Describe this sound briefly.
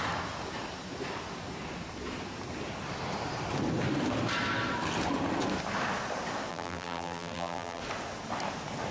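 A horse's hooves thud on the soft sand footing of an indoor arena as it canters around a jumping course. The thuds come at an irregular pace, with louder ones now and then.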